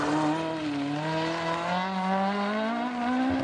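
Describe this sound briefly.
Rally car engine revving hard as the car accelerates past.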